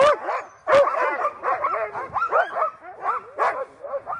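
A group of sled dogs barking and yelping, many calls overlapping one another, with two sharp barks stand out in the first second or so.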